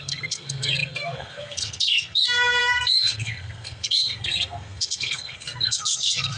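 A flock of budgerigars chattering, with quick high chirps and warbles throughout. A longer, buzzy call stands out about two and a half seconds in, and another comes near the end.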